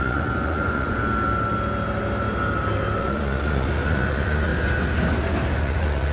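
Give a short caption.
Military amphibious bridging vehicle's engine running steadily under load with a high whine that shifts in pitch, over churning water, as it drives through the river and climbs out up the bank.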